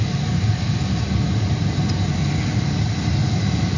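Commercial drum coffee roaster running with a steady low machine hum from its motors and cooling fan, as its stirring arms sweep freshly roasted beans around the cooling tray.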